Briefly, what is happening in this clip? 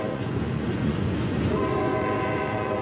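Diesel freight locomotive's multi-tone air horn blowing a string of long and short blasts, with the running noise of a passing double-stack container train's wheels on the rails between blasts.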